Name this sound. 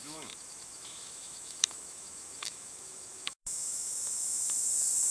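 insect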